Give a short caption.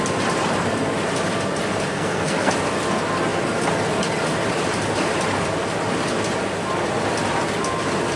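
Egg-packing line machinery and its chain conveyor running steadily as a dense clattering noise, with scattered light clicks.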